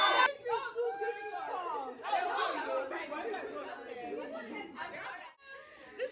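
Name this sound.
crowd chatter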